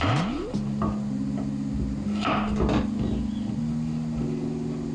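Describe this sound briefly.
Kitchen knife chopping a carrot on a wooden cutting board: a few separate cuts.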